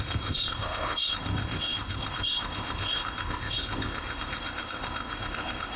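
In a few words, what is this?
combine harvester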